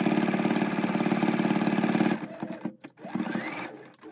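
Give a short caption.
Electric home sewing machine stitching through fabric in short runs.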